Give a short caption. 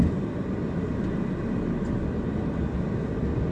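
Steady low rumble of a car's engine and tyres heard from inside the cabin while driving slowly.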